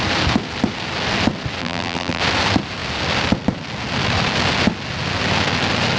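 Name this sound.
fireworks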